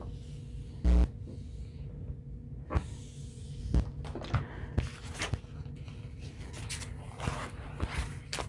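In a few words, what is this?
iron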